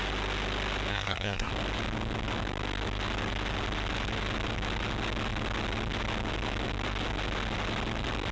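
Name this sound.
FPV drone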